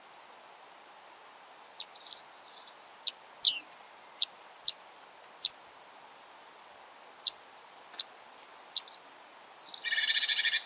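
Bearded reedlings calling: about a dozen short, sharp, high call notes scattered through, with one harsher buzzy call lasting just under a second about nine and a half seconds in.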